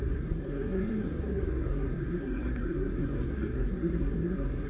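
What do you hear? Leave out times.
Four-wheel-drive vehicle driving steadily along beach sand: a constant engine drone with a heavy low rumble from the engine and tyres.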